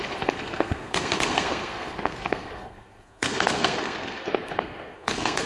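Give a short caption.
Fireworks exploding in the sky.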